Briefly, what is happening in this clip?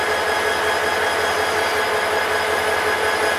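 Steady, unchanging diesel engine drone of a train, even in level and pitch.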